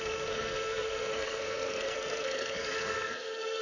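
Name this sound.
metal lathe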